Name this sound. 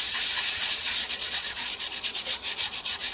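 scrubbing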